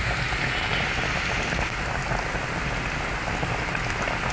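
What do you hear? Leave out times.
Creamy chicken stew simmering in a stainless steel pot, with a faint steady bubbling and a few small ticks.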